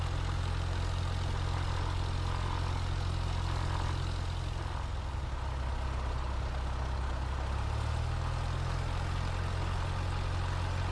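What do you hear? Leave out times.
Single-engine light airplane's piston engine and propeller droning in the cabin, the engine note shifting pitch in steps.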